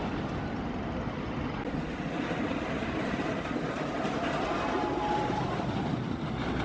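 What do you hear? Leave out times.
Wooden roller coaster train running along its wooden track with a steady loud rumble and clatter.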